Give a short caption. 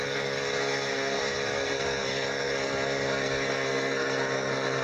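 Gas-powered ice auger idling.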